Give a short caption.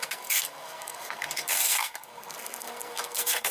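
Hand tools clicking and clinking as the bolts of a mini bike's plastic torque converter cover are fitted and tightened, with the rapid clicking of a socket ratchet.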